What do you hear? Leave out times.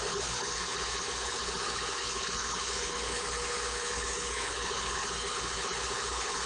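CNC mini mill spindle running a 3/8-inch end mill at 2500 RPM through its milling program, a steady mechanical whine.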